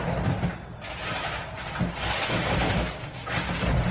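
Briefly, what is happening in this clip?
Refrigerator door pulled open and things moved about inside, with several soft knocks and noisy handling sounds.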